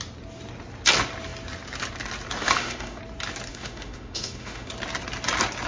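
Light clicking and knocking of a measuring cup and utensils while a quarter cup of spelt flour is measured out, with a couple of sharper knocks about one and two and a half seconds in.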